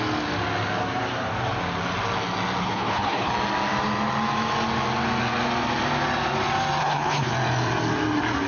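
Several stock car engines running at racing speed around an oval track, their notes rising and falling as the cars come round and pass. The loudest pass is near the end.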